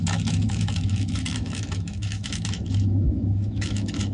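Low steady rumble, as of wind on the microphone, under many quick rustling clicks and scrapes of handling among brush and cactus.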